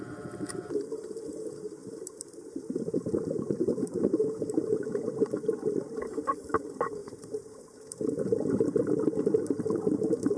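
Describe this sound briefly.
Scuba diver's regulator breathing underwater.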